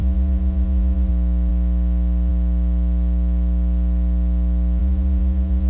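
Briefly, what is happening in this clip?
Steady electrical mains hum.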